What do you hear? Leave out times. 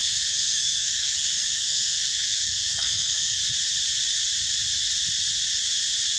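Dense insect chorus droning steadily at a high, unchanging pitch.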